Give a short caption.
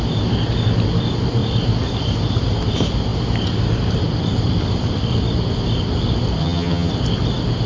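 Crickets chirping in a steady, pulsing chorus.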